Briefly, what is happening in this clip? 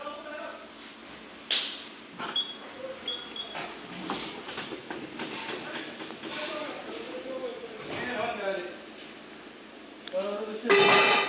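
Tyre-shop workshop noise around a wheel balancer.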